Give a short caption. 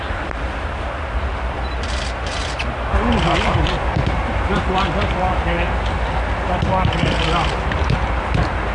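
Football training ground.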